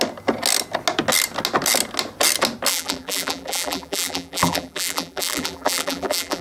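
Ratcheting T25 Torx driver clicking as a bolt is backed out, in quick uneven runs of several clicks a second, with one heavier knock about two-thirds of the way through.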